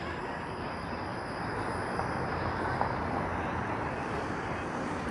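City street traffic: a TTC Flexity streetcar running along its tracks and a car driving past, a steady traffic noise that grows a little louder about one and a half seconds in.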